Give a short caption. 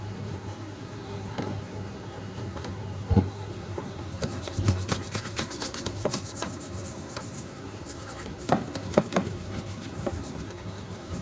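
A small brush scrubbing a printed circuit board wet with thinner, in runs of quick rubbing strokes, cleaning carbon deposits off the board, with scattered light clicks and taps as the board is handled.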